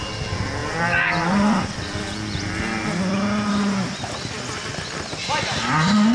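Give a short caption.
Cattle mooing.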